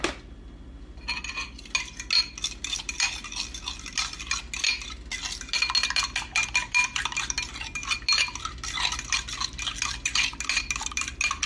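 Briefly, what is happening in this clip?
A fork whisks one egg with a little milk in a white ceramic bowl.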